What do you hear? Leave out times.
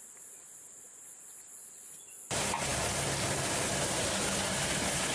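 A steady, high-pitched insect chorus of crickets or cicadas.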